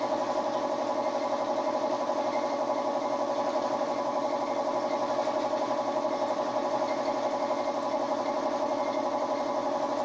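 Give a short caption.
Air compressor running steadily with an even, unchanging drone, feeding air to a paint spray gun.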